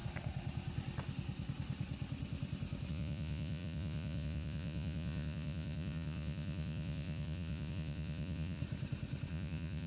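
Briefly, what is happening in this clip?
Steady, high-pitched chorus of cicadas, the loudest sound throughout, over a low steady throb.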